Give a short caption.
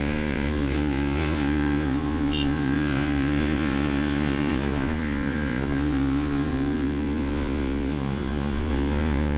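Bajaj Pulsar NS200's single-cylinder engine pulling hard uphill, revving up and dropping back again and again as the throttle is opened and closed and the gears change.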